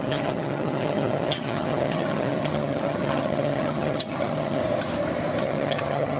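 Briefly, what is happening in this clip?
A metal spoon stirring and knocking against a large metal cooking pot.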